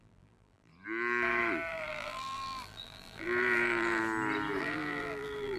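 Two long livestock calls: a shorter one about half a second in, and a longer one from about three seconds in, each falling in pitch as it ends.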